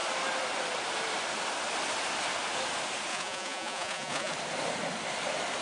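Ocean surf washing steadily onto a sandy beach.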